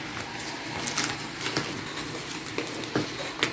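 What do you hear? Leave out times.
Paper and packaging being handled: faint, scattered rustles and light clicks.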